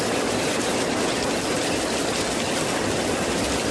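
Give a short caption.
Heavy rain falling steadily on dense leafy vegetation, an even rushing hiss throughout.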